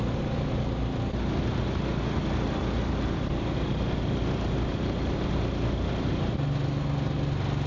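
Small boat's mud motor running steadily, heard from on board. Its note shifts about two-thirds of the way through and settles into a steadier, lower hum.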